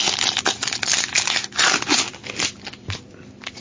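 Foil Pokémon booster pack wrapper crinkling and tearing as it is handled and opened by hand, in irregular crackles with a louder rip a little before two seconds in; it quiets near the end.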